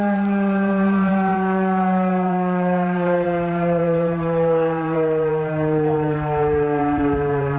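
Federal Signal 2001-130 rotating outdoor warning siren winding down, its pitch falling slowly and steadily. The sound swells and fades every second or so as the horn turns.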